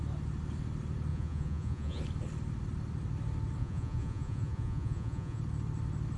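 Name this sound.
truck engine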